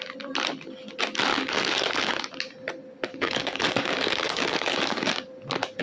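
Packaging being handled and unwrapped by hand, in two spells of dense crackly rustling with a short pause around the middle.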